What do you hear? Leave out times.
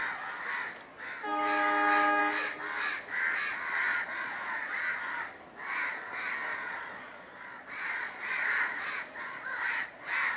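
Many crows cawing continuously.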